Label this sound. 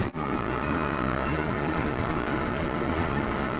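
car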